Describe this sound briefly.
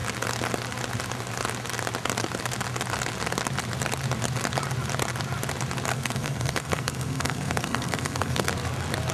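Steady rain pattering, a dense even crackle of drops.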